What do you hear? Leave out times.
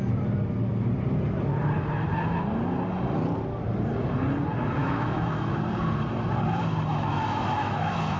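Drift car engine, a first-generation Mazda Miata's, revving up and down over and over.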